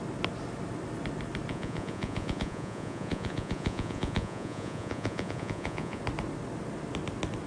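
Stylus tip tapping on a tablet's glass screen in quick runs of light clicks as short dashed lines are drawn, with two sharper taps near the start.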